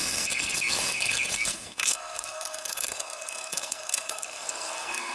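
Angle grinder cutting rusty steel square tubing, a steady high grinding hiss, for about two seconds. Then steel tubing and clamps clank and click as the pieces are set up, and a short crackling MIG tack weld strikes right at the end.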